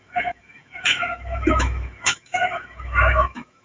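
A metal ladle clinking and scraping against a stainless steel pot while stirring and scooping a thin curry. There are several light knocks, and the sharpest clink comes a little past halfway.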